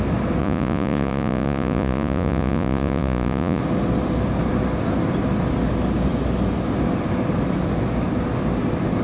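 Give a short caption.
Steady in-cabin noise of an Airbus A320-232 airliner on approach: a low rumble of its IAE V2500 turbofan engines and the airflow over the fuselage, with a faint steady hum running through it.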